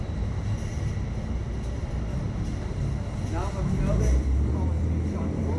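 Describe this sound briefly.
Steady low rumble with a few knocks.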